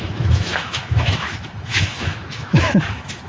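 Soft footsteps and shuffling on a sandy gravel paddock surface, with one brief sharp sound sliding down in pitch about two and a half seconds in.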